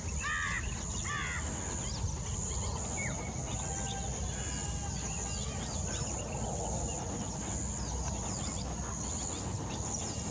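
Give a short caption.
Outdoor ambience with a steady, high-pitched insect buzz and a low rumble.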